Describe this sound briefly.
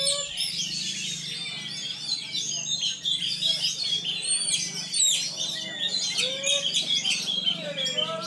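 Many caged songbirds singing at once, a dense overlapping chorus of high chirps and trills, with an oriental magpie-robin (kacer) among them.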